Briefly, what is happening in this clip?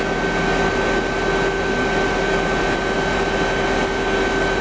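Bullard Dyn-Au-Tape vertical turret lathe running: a steady mechanical hum with a constant whine held on one pitch.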